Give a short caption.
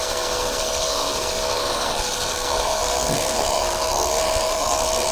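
Corded electric dog clippers running with a steady buzz while shaving down a Bichon Frise's matted coat close to the skin.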